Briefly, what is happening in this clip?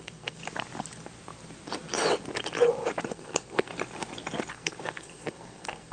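Close-miked eating sounds: chewing and biting, with wet mouth clicks, as soft potato and onion pieces from miso soup are eaten with chopsticks.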